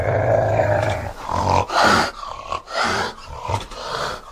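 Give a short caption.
Fishing cat growling: a long low growl.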